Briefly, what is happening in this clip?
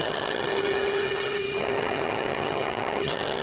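Military aircraft radio and intercom audio with no one talking: a steady hum.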